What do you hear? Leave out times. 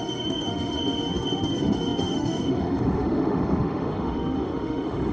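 Light rail tram running on street track: a steady rumble of wheels on rail.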